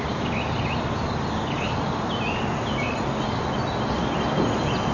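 Outdoor background noise with birds calling. A short, high-pitched chirp recurs about every two to three seconds, with a few fainter, lower calls that slide downward in pitch in between.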